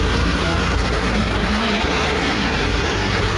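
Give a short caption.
A convoy of police riot-unit vans and buses driving past slowly with engines running, the engine and tyre noise swelling as each vehicle passes.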